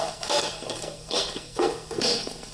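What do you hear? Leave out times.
Handling noises from a patient monitor's plastic housing and a small screwdriver: an irregular series of sharp clicks and knocks, about seven in all.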